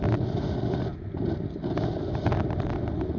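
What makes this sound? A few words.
wind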